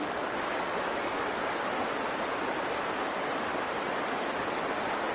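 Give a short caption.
Salmon River current flowing over a shallow riffle in a steady rush of water.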